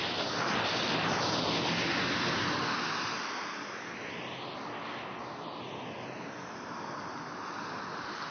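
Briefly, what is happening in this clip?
Ocean surf on a beach, waves breaking and washing in several slow swells. It is processed as 8D audio, so the surf seems to pan around the listener.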